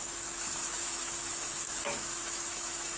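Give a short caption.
Diced vegetables and artichoke bottoms sizzling in oil in a pan.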